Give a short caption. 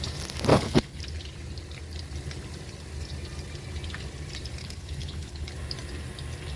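Potato and onion pakoras deep-frying in hot oil in an iron wok, a steady sizzle over a low hum.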